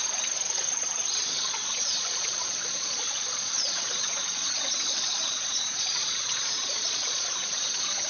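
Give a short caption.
Outdoor ambience.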